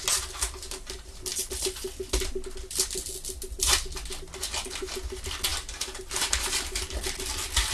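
Baseball trading cards being flipped through and shuffled by hands in nitrile gloves: a run of quick, uneven card slaps and rustles. Near the end, a pack wrapper is handled.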